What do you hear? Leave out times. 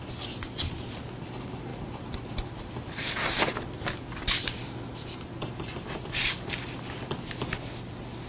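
Pen writing and scratching on paper on a table.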